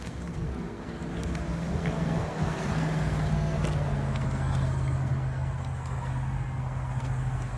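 Four-wheel electric mobility scooter driving under throttle, its drive motor giving a steady hum over a low rumble. The hum drops a little in pitch about two and a half seconds in and stops shortly before the end.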